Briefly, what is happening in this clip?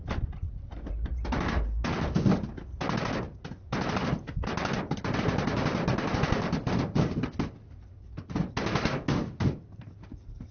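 Hammer blows on a sheet-metal valley gutter, knocking its lip down and tucking it under the edge of the tiles.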